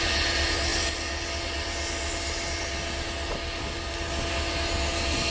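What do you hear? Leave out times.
Freight train cars rolling slowly past at close range: a steady low rumble of wheels on rail with a constant tone on top.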